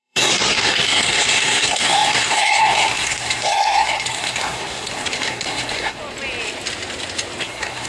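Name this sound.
dog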